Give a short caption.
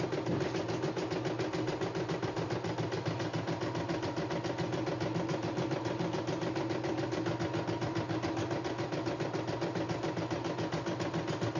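CNY E960 sewing-embroidery machine stitching an embroidery design: the needle runs at a rapid, even pace with a steady motor hum.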